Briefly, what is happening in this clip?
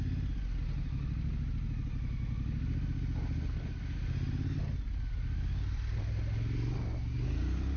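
2019 Triumph Scrambler's parallel-twin engine running under way on a dirt road, its pitch rising and falling several times with throttle and gear changes, over a heavy low rumble on the microphone.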